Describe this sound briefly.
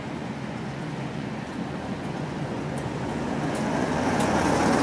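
Passenger coaches of a train rolling past a station platform.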